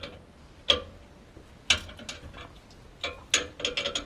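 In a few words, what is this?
ratchet wrench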